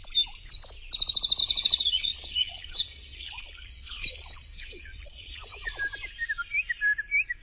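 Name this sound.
bird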